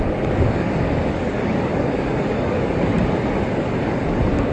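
Heavy storm surf breaking in strong wind: a steady rush of waves, with wind buffeting the microphone.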